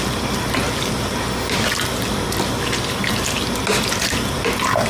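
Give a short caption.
A wooden spatula stirring mushrooms, bamboo shoots and gourd pieces in a pot of broth: irregular soft knocks and liquid sloshing.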